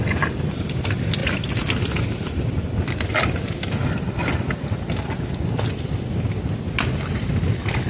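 Wet, sticky mangrove mud being dug and scooped out of a hole with a small hand tool and bare hands: wet squelching and sucking sounds, broken by a few sharp clicks and knocks, the loudest about three seconds in.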